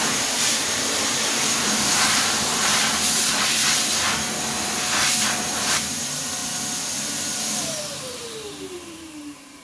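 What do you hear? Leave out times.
PHS Airstream Vitesse hand dryer starting with a quick rising whine and running loudly, its motor tone steady over a rush of air.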